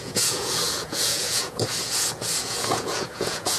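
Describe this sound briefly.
Hands rubbing and pressing down on a freshly glued, folded cardstock card so the glue grabs: a soft, scratchy paper rubbing.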